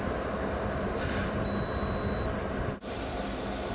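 Steady rumbling background noise, heaviest in the low end, that starts abruptly and breaks off for an instant about three seconds in.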